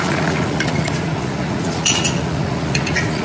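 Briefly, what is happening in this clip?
Rum poured from a metal jigger into a tumbler glass, a faint splash.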